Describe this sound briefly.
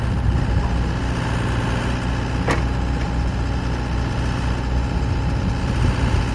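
Bobcat E63 compact excavator's diesel engine running steadily as the boom and arm are worked.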